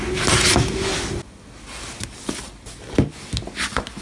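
Paperback pages being turned with a brief papery swish over a steady low hum; after a sudden cut about one and a half seconds in, soft taps and rustles of paperback books being handled on a desk.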